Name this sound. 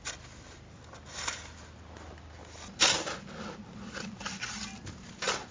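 snow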